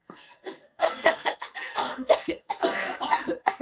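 A woman coughing hard: a rapid run of short bursts starting about a second in and lasting about three seconds.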